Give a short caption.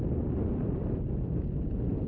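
Wind buffeting the microphone: a steady, low rushing noise with a few faint ticks.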